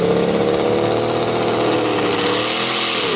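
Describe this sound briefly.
Diesel engine of a Ford Super Duty pickup at high revs under heavy load while dragging a weight-transfer pulling sled.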